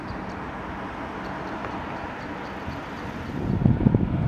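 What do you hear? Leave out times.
Aston Martin Rapide's V12 engine idling with a steady low hum.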